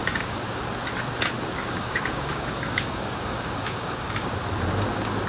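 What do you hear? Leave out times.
Small, irregular clicks and ticks from an iPad's glass and aluminium frame being handled and pressed along the edge by gloved fingers, over a steady faint hiss and low hum.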